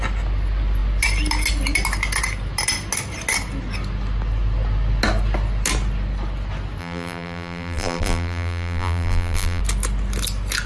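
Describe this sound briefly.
Kitchen utensils clinking and tapping against bowls and dishes in scattered sharp strikes.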